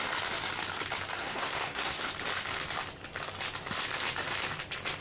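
Shiny foil snack packets crinkling and rustling as they are handled, with irregular crackles throughout; one packet is cut open with scissors in the second half.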